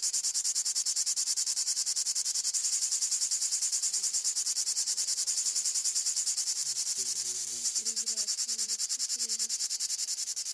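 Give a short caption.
Dog-day cicada singing.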